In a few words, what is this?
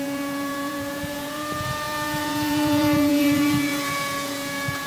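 model airplane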